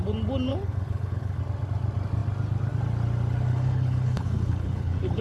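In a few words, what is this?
vehicle engine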